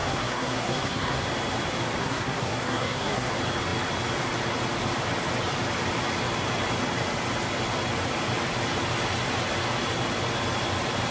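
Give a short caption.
Steady noise heard on board a moving boat: the engine's even hum under rushing water and wind.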